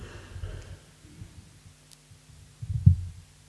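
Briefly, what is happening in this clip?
Books being handled on a wooden pulpit close to its microphone: soft rustling and small knocks.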